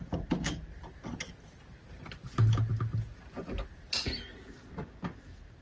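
Light metallic clicks and taps of the steel parts of a multifix tool post being handled and fitted onto a mini lathe's compound slide, with one sharper click about three and a half seconds in.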